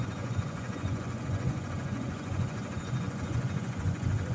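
Large diesel engine of a generator set running steadily at constant speed, heard close up.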